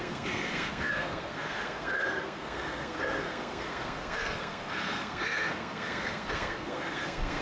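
Rock climber breathing hard with effort mid-climb: short, sharp breaths about once a second.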